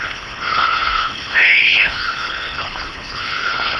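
Summer woodland insects chirping faintly, with one harsh buzz lasting about half a second about one and a half seconds in.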